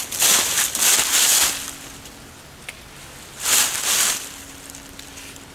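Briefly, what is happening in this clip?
Footsteps through dry fallen leaf litter, rustling in three spells.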